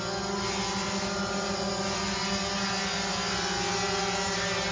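Quadcopter drone flying overhead, its propellers whirring in a steady hum of several tones with a slight wobble in pitch.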